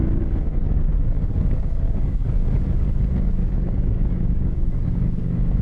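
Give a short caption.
Motorcycle engine running steadily while cruising along a road, with an even rush of wind noise.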